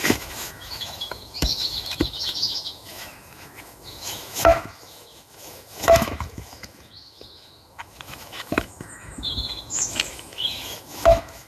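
Hultafors trekking axe chopping short lengths of branch wood on a log for firewood. About half a dozen sharp wooden strikes come at uneven intervals, with lighter taps between them.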